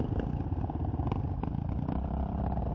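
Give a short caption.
Quad ATV engine running hard at steady revs.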